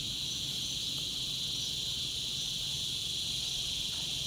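Steady, high-pitched chorus of insects, an unbroken shrill hum that neither rises nor falls.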